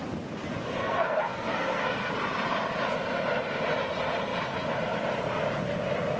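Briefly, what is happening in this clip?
U.S. Air Force Thunderbirds F-16 fighter jets flying past with a loud, steady jet roar.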